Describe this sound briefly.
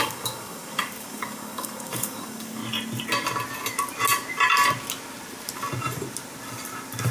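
Aluminium plate and a small machined aluminium part handled by hand: scattered metallic clinks, taps and scrapes as the part is pried free of its cut tabs with a small tool.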